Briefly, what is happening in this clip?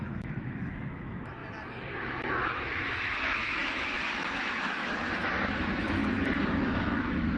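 Jet engines of a formation of Aermacchi MB-339 jet trainers flying past overhead.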